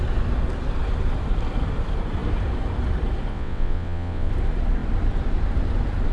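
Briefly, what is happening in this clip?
Wind buffeting a GoPro's microphone while cycling: a dense, unsteady low rumble with a hiss over it and no clear tones.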